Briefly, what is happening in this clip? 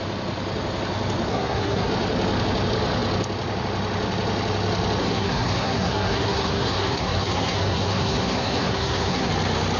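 Vintage tractor engines running as a procession of tractors drives past one after another.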